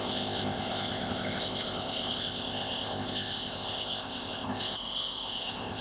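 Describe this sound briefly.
John Deere self-propelled forage harvester running under load as it picks up and chops a windrow of heavy crop: a steady low engine drone under a high whine, with the silage truck's engine running alongside.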